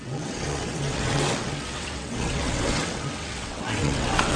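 Suzuki Grand Vitara SUV's engine revving hard in repeated rising and falling surges while the vehicle struggles for grip in a flooded, muddy forest rut, with water churning around the wheels.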